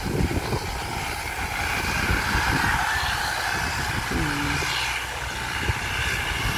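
Diesel farm tractor engine running steadily at a distance while it tills a field.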